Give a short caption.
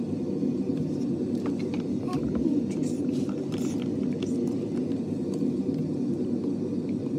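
Steady low rumbling hum at an even level throughout, with a few faint clicks and rustles on top.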